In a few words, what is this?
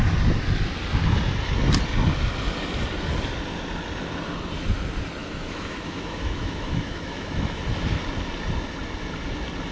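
wind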